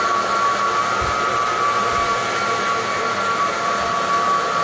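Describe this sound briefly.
Single-disc rotary floor buffer running steadily over a hardwood floor, a steady whine over a motor hum. Its pad is scrubbing and abrading the old finish to prepare the floor for a new coat.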